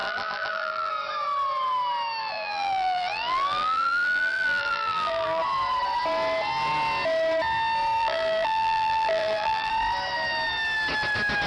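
Police car and fire engine sirens sounding together as emergency vehicles pass: several overlapping wails rising and falling in pitch, joined in the middle by a two-tone hi-lo siren switching back and forth about every half second. Near the end a fire engine passes close and its engine noise swells under the sirens.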